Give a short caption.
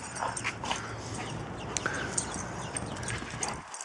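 A Bouvier des Flandres running about on dirt and grass: scattered light clicks and scuffs of its movement over a steady outdoor hiss, with a few brief higher chirps.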